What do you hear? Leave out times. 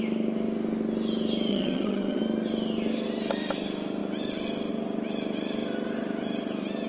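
Outdoor ambience: a steady low engine-like hum under repeated high chirping calls, some of them falling in pitch.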